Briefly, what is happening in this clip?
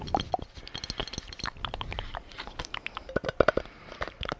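Close-miked ASMR mouth sounds and tapping.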